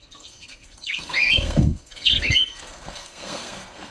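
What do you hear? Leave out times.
Pet budgies chirping in quick, repeated bursts, with a few dull thumps and wing flaps among the calls as birds move about and land.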